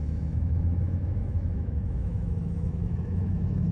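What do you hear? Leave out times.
Car engine and road noise heard from inside the cabin in slow-moving traffic.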